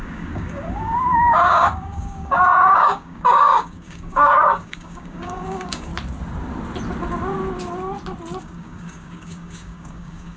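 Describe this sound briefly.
Backyard chickens calling.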